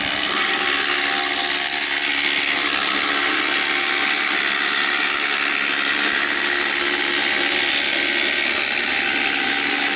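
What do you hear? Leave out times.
H0-scale model tram with a Bec-Kits motor drive running on its track: a steady whirring of the small electric motor and gears, with the wheels rolling on the rails.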